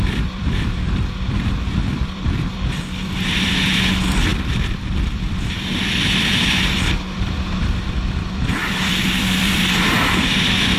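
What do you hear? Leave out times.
Jet ski running at speed: a steady engine drone mixed with the rush of wind and water spray on a camera mounted on the craft.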